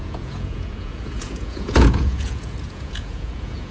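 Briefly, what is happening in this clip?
The boot lid of a 2006 Honda Civic sedan slammed shut.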